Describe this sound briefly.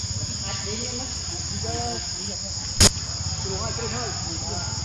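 Insects calling in a steady, high-pitched chorus.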